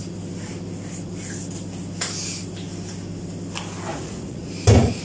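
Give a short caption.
Hands handling bread dough on a kitchen worktop: a couple of light knocks.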